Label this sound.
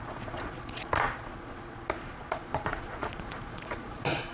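laptop case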